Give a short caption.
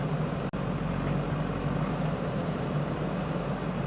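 JCB backhoe loader's diesel engine running steadily as the machine manoeuvres, a continuous low engine note with no pauses.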